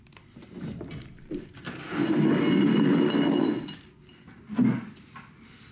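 A plate scraping and clinking as it slides across a concrete floor, for about two seconds starting one and a half seconds in, with a ringing edge to it. A short low knock follows about four and a half seconds in.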